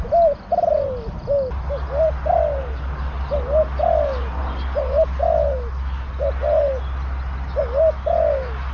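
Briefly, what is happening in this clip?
Spotted doves cooing.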